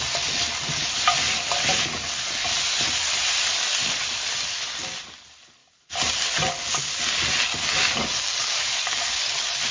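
Pork ribs, taro and Chinese sausage sizzling in hot oil in a wok while a spatula stirs and scrapes them through the pan, tossing everything together to mix evenly. About halfway through, the sound fades out and cuts back in abruptly a moment later.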